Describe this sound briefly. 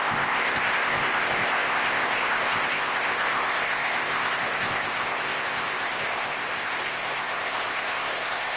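Concert audience applauding: a dense, even clapping from many hands with no break.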